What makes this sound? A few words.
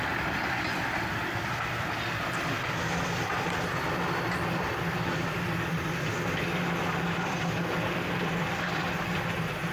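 steam train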